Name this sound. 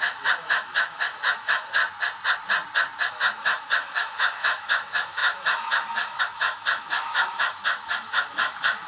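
model locomotive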